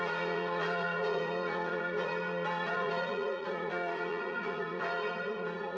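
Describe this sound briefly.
Church tower bells ringing.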